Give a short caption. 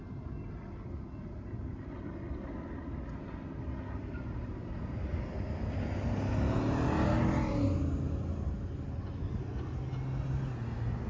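Road traffic with a steady low engine rumble.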